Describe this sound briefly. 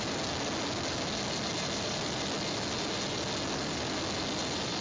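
Fuel-converted F135 model jet engine lighting up and running.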